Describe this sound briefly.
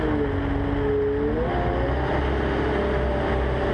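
Cat 299D XHP compact track loader's diesel engine running as the machine travels, with a whine that rises and falls in pitch as it moves.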